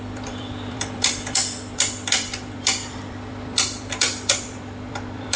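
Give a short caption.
Oscilloscope rotary selector knobs clicking through their detents as they are turned: irregular sharp clicks, often in quick runs of several, over a steady low hum.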